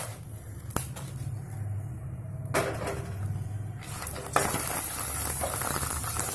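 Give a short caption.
Dried red chillies and tamarind frying in sesame oil in a nonstick pan: scattered knocks and clatter first.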